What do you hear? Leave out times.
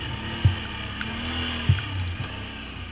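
Can-Am Outlander ATV engine running at a steady, low trail speed.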